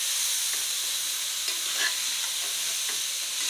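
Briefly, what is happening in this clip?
Soaked basmati rice sizzling in hot ghee in an aluminium pressure cooker as it is stirred and sautéed, with the spoon clicking and scraping against the pot.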